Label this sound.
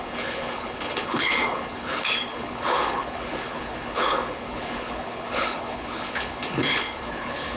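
dumbbell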